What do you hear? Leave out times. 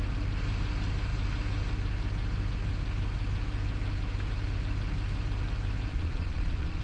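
Small excavator's engine idling steadily, an even deep hum.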